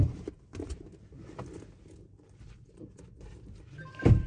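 Handling noise inside a car as a bag is picked up off the seat: rustling and clicks, with two heavy thumps, one just after the start and one near the end. A short beep sounds near the end.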